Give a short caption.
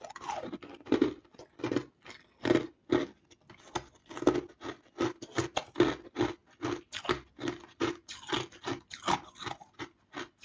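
A person biting and chewing refrozen freezer frost ice.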